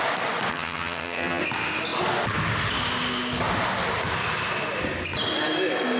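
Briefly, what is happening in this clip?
Basketballs bouncing on a hardwood gym floor, echoing in a large hall, among voices and a laugh.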